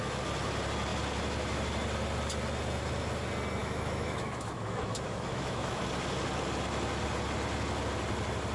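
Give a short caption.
Cab interior of a tractor-trailer on the move: the diesel engine's steady drone under road noise.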